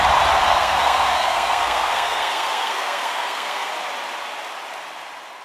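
Large concert audience applauding, an even wash of clapping that fades out gradually over the last few seconds.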